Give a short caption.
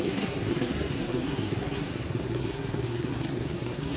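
A motor vehicle engine running steadily with a low, even hum.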